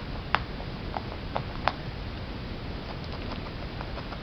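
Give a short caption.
Guinea pig eating grapes from a glass bowl: a faint, steady scatter of small chewing and nibbling clicks.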